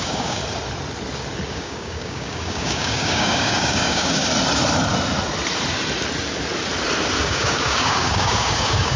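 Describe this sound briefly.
Small waves washing onto a shell-covered beach, the surf swelling and fading several times.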